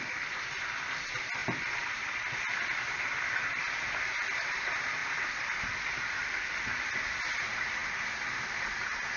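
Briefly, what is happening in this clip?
Marinated chicken frying in hot oil in a pan, a steady even sizzle.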